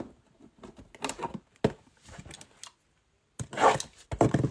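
Cardboard trading-card blaster boxes being picked up, shifted and set down on a table: light scattered knocks and scrapes, then louder close-up bumps and rustling near the end.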